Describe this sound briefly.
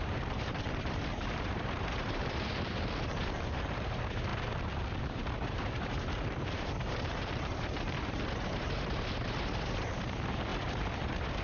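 Heavy wind buffeting on the microphone of a riding motorcycle, over the low, steady rumble of its engine.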